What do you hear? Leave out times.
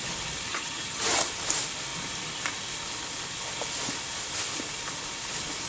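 An Esbit solid-fuel tablet burning in a small stove under a pot of water: a quiet, steady hiss with a few short clicks scattered through.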